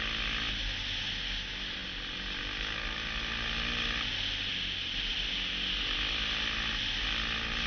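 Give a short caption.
A quad's (ATV) engine running at speed under a loud, steady rushing hiss of wind and tyres on snow-covered ice.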